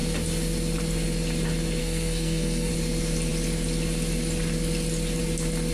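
Bread-coated ice cream ball deep-frying in hot oil in an iron kadai, the oil sizzling steadily over a constant low hum. A short sharp clatter comes near the end.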